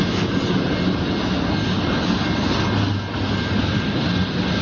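Freight train cars, among them a tank car, rolling past close by: a loud, steady rumble of wheels on the rails.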